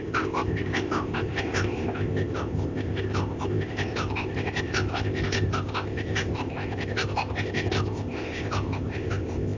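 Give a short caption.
Cocker spaniel licking and nibbling at its own fur and leg, a rapid, irregular run of wet clicks and smacks, with panting breath. A steady low hum lies underneath.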